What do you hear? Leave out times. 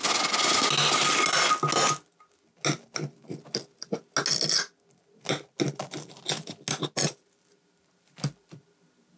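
Knife cutting through a bread frittata on a ceramic plate: a run of short cutting strokes with sharp clicks of the blade against the plate.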